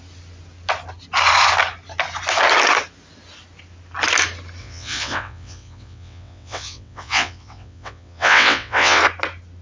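A Nina Ottosson by Petstages plastic treat puzzle being handled: its leaf covers and ladybird pieces are slid and knocked, giving a series of short plastic scraping and rattling sounds with a few sharp clicks.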